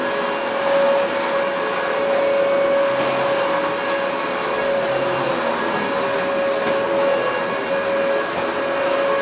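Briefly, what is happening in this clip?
Vacuum cleaner running steadily.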